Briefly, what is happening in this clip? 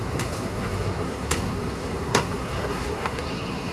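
Honey bee swarm buzzing in a steady hum, with a few short sharp clicks scattered through it.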